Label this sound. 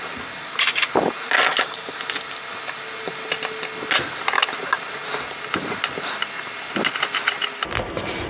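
air blow gun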